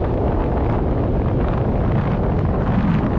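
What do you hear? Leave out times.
Strong wind buffeting the microphone, a loud, steady low rumble, with waves breaking on the beach underneath.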